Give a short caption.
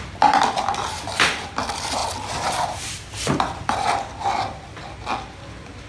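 A light plastic tub knocking and scraping on a wooden floor as a puppy pushes it around with its head inside it. The clatters come irregularly.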